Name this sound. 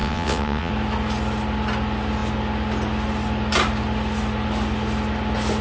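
hum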